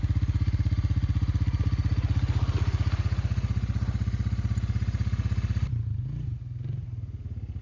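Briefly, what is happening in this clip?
1986 Honda FourTrax ATV's single-cylinder engine idling steadily with an even pulse.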